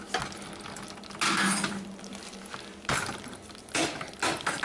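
Several sharp metallic knocks and clinks from a stainless-steel saucepan being handled, over the sizzle of hot maple toffee syrup still bubbling in it just off the boil at about 250°F.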